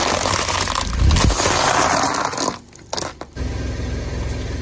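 A bag of dry tube pasta crushed under a car tyre: the plastic packaging crinkles while the pasta crunches and cracks, with one loudest crack about one and a half seconds in. The crunching stops after about two and a half seconds, leaving a low steady rumble.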